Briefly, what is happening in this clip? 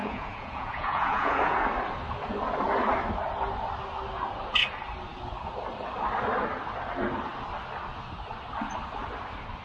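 Steady motorway traffic noise that swells as lorries pass, with wind rumbling on the microphone.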